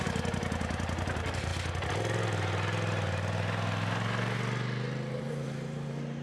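Polaris RZR Turbo S side-by-side's turbocharged twin-cylinder engine running at low speed as it is driven off a trailer, with a steady pulsing note. About two seconds in, the deep pulsing drops away and the engine note climbs slowly in pitch as it pulls away.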